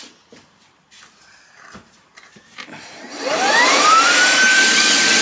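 A few light handling clicks, then about three and a half seconds in a handheld vacuum cleaner switches on: its motor whine rises and settles into a steady high whine over rushing air.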